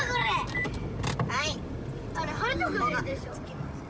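Voices inside a car cabin, one of them high-pitched, in short snatches over a low steady hum.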